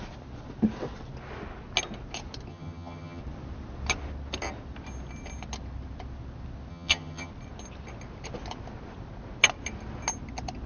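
Metal hand tools clinking and clicking as they are handled over an engine: scattered sharp clicks and brief metallic rings, the sharpest about nine and a half seconds in.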